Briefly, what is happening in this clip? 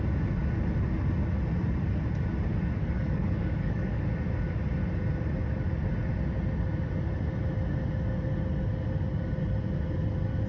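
Inside the cabin of a Boeing 737 MAX 8 during takeoff: its CFM LEAP-1B engines run at takeoff thrust under a heavy rumble from the runway roll.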